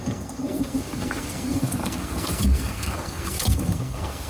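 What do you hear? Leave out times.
White Inglizi owl pigeons cooing, low and repeated.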